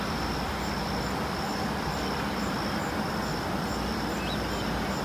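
Insects chirping: a steady high trill with fainter chirps about twice a second, over a low steady hum.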